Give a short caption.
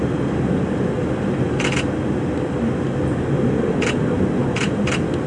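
Camera shutters clicking one at a time, about ten sharp clicks at irregular intervals, over a steady background hum.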